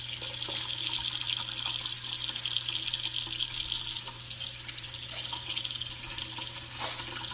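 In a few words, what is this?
kitchen faucet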